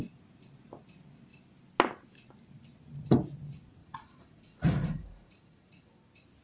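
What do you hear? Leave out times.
Hands handling a flash drive and a flat plastic USB cable on a tabletop: a string of light knocks and clicks.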